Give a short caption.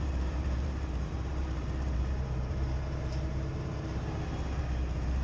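Ursus tractor's diesel engine running steadily under load as it pulls a tillage cultivator, heard from inside the cab.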